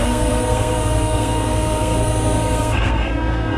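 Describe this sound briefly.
Kubota SVL95-2 compact track loader's diesel engine and hydraulics running steadily at high revs.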